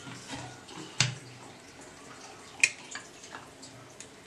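Aluminium pressure cooker being handled on a gas stove: a sharp knock about a second in, a brighter metallic clink near the three-second mark, then a few small clicks, over a faint low hum.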